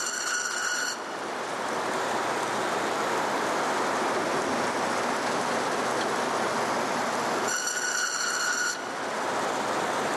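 Forrest Manufacturing Model 230 high-speed vertical bandsaw running its 3/4-inch scallop-edge knife blade at about 3,000 feet per minute, giving a steady loud noise while a stack of starch-based foam is slid through the blade. Twice, at the start and again about two thirds through, a brief high squeal of about a second rises over the running noise.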